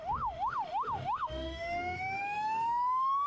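Ambulance siren sounding a fast up-and-down yelp, about three sweeps a second, that switches under a third of the way in to one long, slowly rising wail.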